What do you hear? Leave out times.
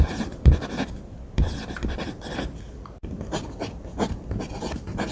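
Ballpoint pen drawing on paper.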